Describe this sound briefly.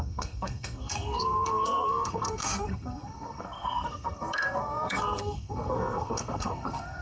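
A flock of chicken hens clucking and making drawn-out calls, with a few sharp clicks and knocks scattered through.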